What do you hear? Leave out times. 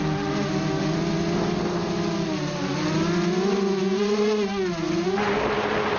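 Brushless motors and propellers of a QAV carbon-fibre racing quadcopter in flight, heard from on board: a steady buzzing whine of several tones that rise and fall together as the throttle changes.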